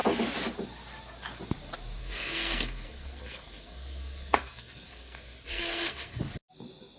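Pneumatic nail gun fixing a trim strip, giving three short hisses of air with sharp clicks around them. The sound cuts off abruptly about six seconds in, followed by a faint steady hiss.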